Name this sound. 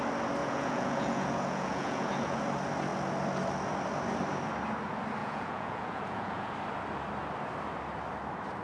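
engine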